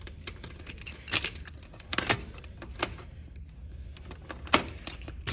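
A ring of keys jangling and a key scraping and clicking into a door's deadbolt lock cylinder as the door is unlocked, with a sharp click near the end.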